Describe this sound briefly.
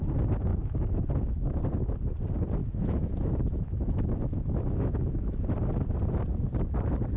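Strong, gusty storm wind buffeting the microphone.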